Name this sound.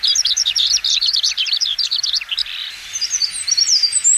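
songbird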